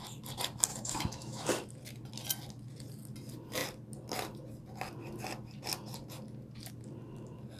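Long serrated knife sawing lengthwise down through a whole pineapple, tough rind and crown included, in a series of short, uneven strokes.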